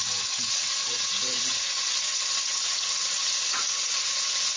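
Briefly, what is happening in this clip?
Chopped bacon and pork belly sizzling as they fry in a skillet.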